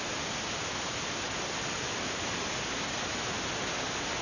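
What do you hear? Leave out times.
Steady rush of airflow buffeting a camera mounted on an aircraft's wing in flight: a loud, even hiss, strongest in the high range.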